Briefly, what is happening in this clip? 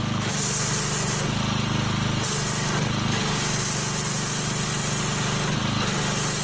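Kärcher electric pressure washer running steadily, driving an MTM foam cannon.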